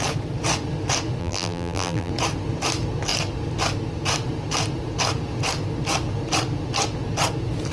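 Hand pepper mill grinding peppercorns, twisted back and forth so that it gives a regular ratcheting click about twice a second.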